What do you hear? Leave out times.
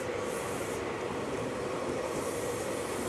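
Seibu Ikebukuro Line electric commuter trains passing close by, their wheels running on the rails.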